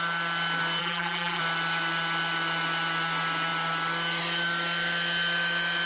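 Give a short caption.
A few handling clicks.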